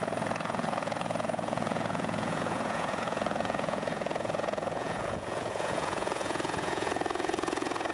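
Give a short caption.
Bell 412 air-ambulance helicopter lifting off into a low hover and climbing away.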